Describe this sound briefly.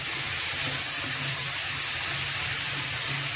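Sliced onions sizzling in hot oil in a steel kadai, stirred with a spatula that clicks against the pan a few times.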